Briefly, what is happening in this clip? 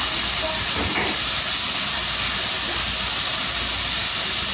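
A faint, steady hiss.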